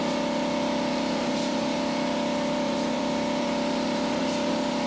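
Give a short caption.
Steady hiss of a gravity-feed paint spray gun blowing paint over a car body, over the continuous hum of the air compressor that feeds it.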